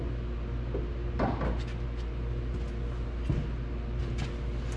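A few scattered clicks and knocks of tools and parts being handled under a car, about three in all, over a steady low hum.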